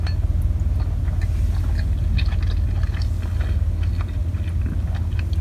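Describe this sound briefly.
A person chewing a mouthful of soy-simmered flounder close to the microphone: soft, irregular wet clicks over a steady low hum.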